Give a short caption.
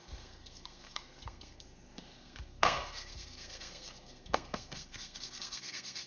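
Wooden rolling pin rubbing and rolling over chilled tart dough on a granite countertop.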